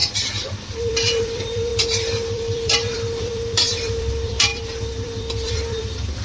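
Long metal spatula scraping and knocking against a metal kadai as spice paste is stir-fried, with about five sharp clinks roughly a second apart, over a steady hum.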